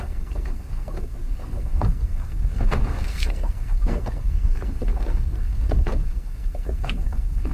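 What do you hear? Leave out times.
Wind buffeting the microphone in a steady low rumble, with small waves lapping and slapping irregularly against the hull of a bass boat.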